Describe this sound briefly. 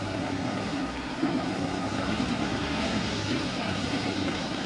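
Caterpillar TH63 telehandler's diesel engine running steadily, its speed shifting now and then as it handles crates of roof tiles.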